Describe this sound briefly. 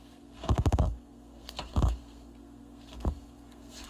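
Wooden spoon stirring and turning spinach and chopped vegetables in a large metal pan: short scraping, squishing strokes in about five bursts.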